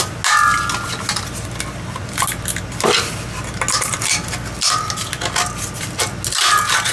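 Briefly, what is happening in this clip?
Metal pliers and broken pieces of a dead carbon-zinc lantern battery clinking and scraping on a metal tray in irregular clatters, as the corroded casing is broken apart.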